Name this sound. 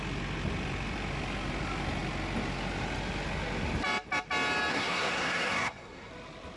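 tractor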